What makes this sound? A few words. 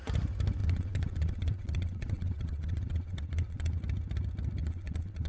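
motorcycle engine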